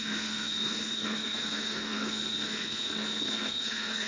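Steady industrial machine noise: an even hiss with a constant low hum and a high whine running through it.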